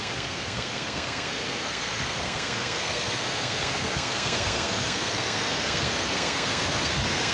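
A small rocky mountain stream rushing and splashing over stones, a steady water noise that grows gradually louder. A single brief click sounds right at the start.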